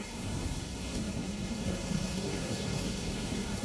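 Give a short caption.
Auto-rickshaw engine running with a low rumble, heard from inside the cab in traffic.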